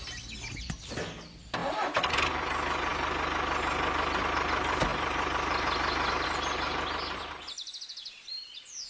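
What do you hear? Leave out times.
Tractor engine running steadily.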